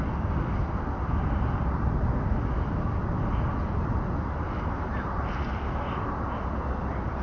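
Steady low rumble of a far-off long train hauled by Union Pacific steam locomotive No. 3985.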